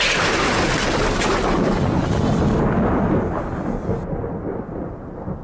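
A sudden loud burst of crackling, thunder-like noise that slowly fades away, its upper hiss cut off in two steps partway through, as if filtered down in the mix.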